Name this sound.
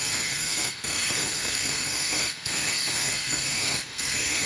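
angle grinder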